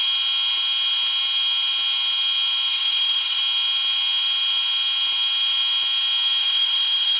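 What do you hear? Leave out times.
Vertical milling machine cutting metal with a quarter-inch end mill under power table feed.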